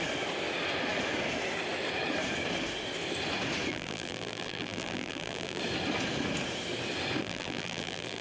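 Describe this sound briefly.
Freight train passing close at speed.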